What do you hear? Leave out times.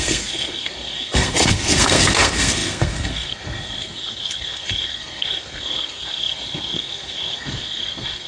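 Crickets chirping in a steady, finely pulsing trill. A few louder knocks break in.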